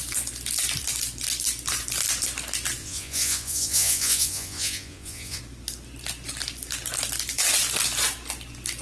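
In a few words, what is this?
foil wrapper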